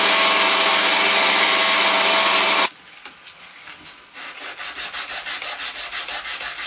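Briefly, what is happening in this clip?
Belt grinder running with a steady hum while the knife's bubinga wood handle is ground against the belt.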